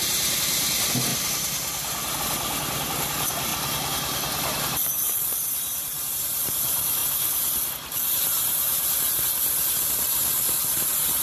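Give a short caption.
Homemade bandsaw sawmill and its engine running steadily with a regular low beat while the blade saws through a hard jowar (johar) log, with a hiss from the cut. The sound shifts abruptly a few times.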